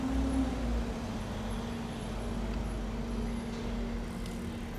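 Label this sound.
vehicle engine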